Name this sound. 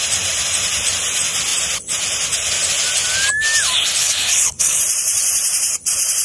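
insects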